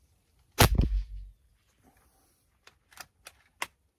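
A single shot from a Mendoza Emperador PCP air rifle, a regulated 4.5 mm (.177) pre-charged pneumatic: a sharp crack about a second in with a second smack right after it and a short low rumble. A few light clicks follow near the end.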